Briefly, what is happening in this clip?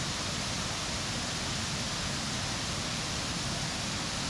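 Waterfall close by: a steady, loud rush of falling water.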